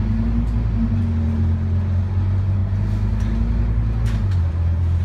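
Scania OmniCity bus's engine heard from inside the passenger saloon while the bus is under way, a loud low drone. Its note climbs slowly and then drops away about three and a half seconds in.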